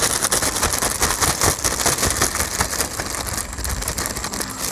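Thin plastic bag crinkling and rustling as it is turned inside out and shaken to work a sticky ball of pizza dough free: a dense, irregular crackle.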